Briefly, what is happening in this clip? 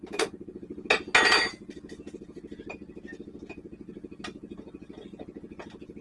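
Scattered light knocks and clinks.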